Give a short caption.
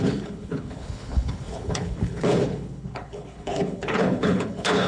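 Hand pop-rivet gun setting 1/8-inch blind rivets in aluminium sheet.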